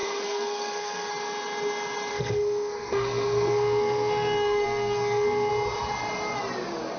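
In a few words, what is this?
router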